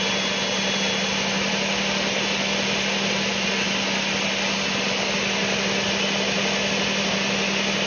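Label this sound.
blender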